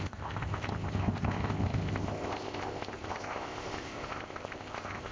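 Thick turkey chili bubbling at a boil in a cast-iron skillet set in campfire coals, with many small irregular pops.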